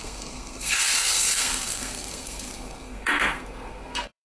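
Hot tempering of oil, mustard seeds, cumin and onion vadagam poured from a tadka ladle onto spinach dal, sizzling loudly about a second in and fading over the next two seconds. A sharp metal clink follows near the end, then the sound cuts off.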